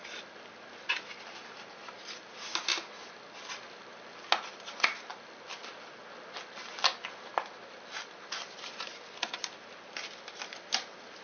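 Clear plastic clamshell packaging of a desktop RAM stick being opened and handled by hand: irregular crackles and sharp clicks of the plastic.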